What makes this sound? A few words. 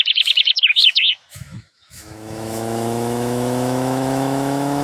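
bird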